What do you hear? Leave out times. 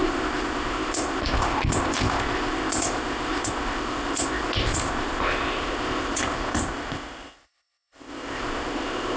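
Computer keyboard keys clicking at an irregular pace as editing shortcuts are pressed, over a faint steady hum.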